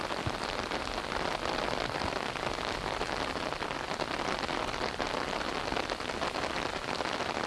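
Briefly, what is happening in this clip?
Steady rain: an even hiss of dense drops striking close to the microphone, unchanging throughout.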